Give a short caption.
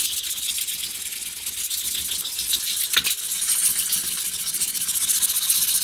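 Abrasive paper rubbed by hand over steel pliers in fast, continuous back-and-forth strokes: a steady scraping that sanding rust and pitting off the metal makes.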